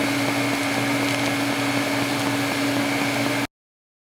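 TIG welding arc burning steadily: an even hiss with a constant low hum and a fainter high whine. It cuts off abruptly near the end.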